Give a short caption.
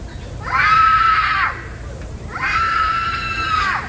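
A little girl screaming in distress for her mum.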